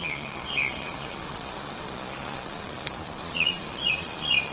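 A small bird chirping in two short phrases of three or four notes each, one in the first second and one near the end, over a steady low outdoor hum.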